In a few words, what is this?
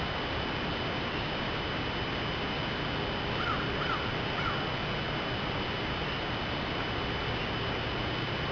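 bird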